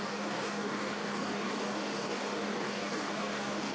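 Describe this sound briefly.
Motor boat engine running at a steady pitch as a low, even hum, under a steady hiss of water and wind.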